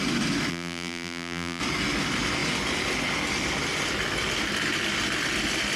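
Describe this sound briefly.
Plarail TS-23 Ashima battery toy train running laps of plastic track: a steady small-motor whir with the wheels rattling on the rails.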